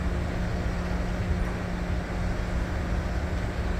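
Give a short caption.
Street traffic noise with engines running.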